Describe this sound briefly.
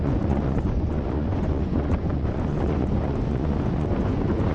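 Steady low rumble and hiss of a car driving on rain-wet streets, with road and tyre noise.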